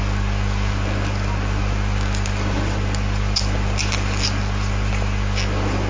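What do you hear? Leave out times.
Crochet hook and fine yarn being worked by hand for treble crochet stitches: a few faint clicks and light rustles.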